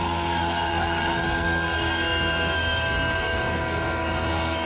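Steady mechanical hum with several even tones from the motorhome's HWH hydraulic leveling system as the jack is lowered, its foot pressing down to snap into a rubber jack pad.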